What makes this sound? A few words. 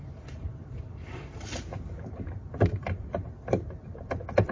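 plastic parts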